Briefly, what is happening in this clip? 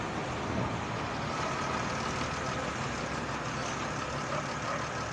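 Belarus MTZ farm tractor towing a loaded slurry tanker past at close range, its diesel engine running steadily as it drives by.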